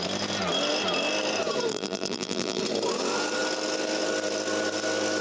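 STIHL leaf blower's engine being throttled up and down a few times, then held at high revs with a steady rush of air from about three seconds in.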